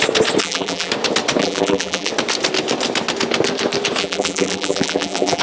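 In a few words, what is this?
footsteps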